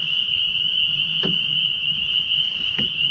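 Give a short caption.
Steady high-pitched insect chorus.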